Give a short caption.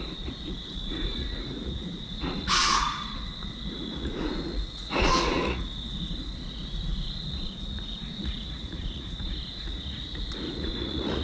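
Steady insect chorus, a continuous high-pitched drone.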